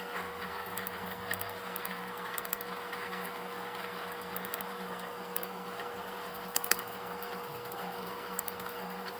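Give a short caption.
Steady hum with a constant faint whine over a low hiss, indoor room tone, with one short click late on.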